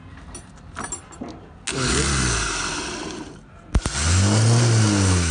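Rebuilt Tata Ace starter motor bench-tested off the vehicle from battery leads: it whirs up and winds down about two seconds in, then a sharp spark snap as a lead touches the terminal and it spins up again, louder, and runs down. It turns freely after the rebuild.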